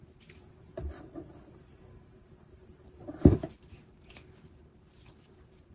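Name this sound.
scissors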